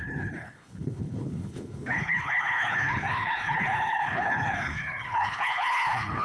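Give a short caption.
Roosters crowing.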